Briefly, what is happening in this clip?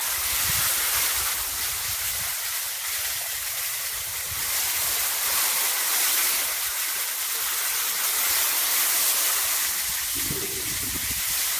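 Skis hissing and scraping over packed snow as the skier glides down, with wind buffeting the microphone in a low rumble.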